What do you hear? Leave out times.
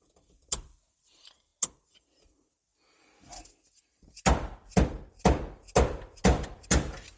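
A hammer strikes a screwdriver set against the fuel pump's locking ring, knocking the ring round to lock it down on the fuel tank. There are a few light taps first.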